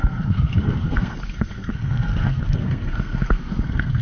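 Muffled underwater rumble and irregular bubbling of scuba divers' exhaled regulator bubbles, heard through a GoPro's waterproof housing.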